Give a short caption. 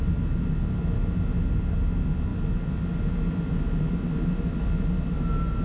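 Steady low rumble of a road vehicle driving along a city road.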